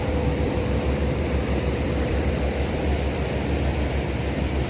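Boat under way heard from on board: a steady low engine rumble mixed with wind and water noise, with a faint steady hum.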